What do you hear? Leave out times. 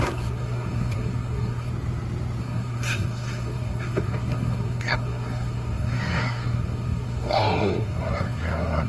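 Steady low hum of a store's background.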